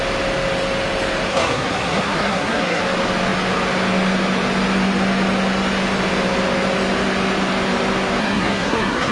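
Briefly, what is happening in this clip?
A steady machine hum.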